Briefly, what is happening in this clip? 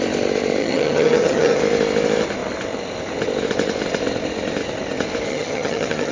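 Yamaha YZ250 two-stroke dirt bike engine running under way, its pitch climbing and falling back several times as the throttle is worked.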